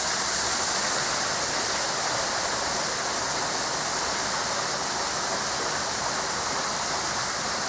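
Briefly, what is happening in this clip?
Lichtenhain Waterfall rushing steadily down over rocks.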